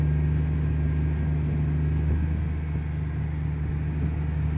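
Case IH MX255 Magnum tractor's six-cylinder diesel engine running steadily, heard from inside the cab as the tractor creeps forward.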